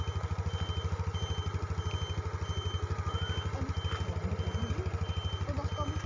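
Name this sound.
scooter engine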